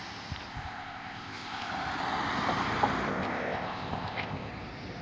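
A car driving past: the noise of its tyres and engine swells to a peak about two and a half seconds in, then fades away.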